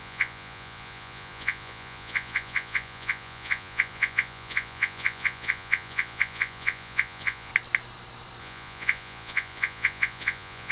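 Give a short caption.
Keyboard typing.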